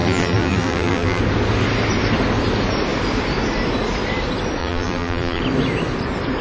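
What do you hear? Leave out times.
Steady outdoor background rumble.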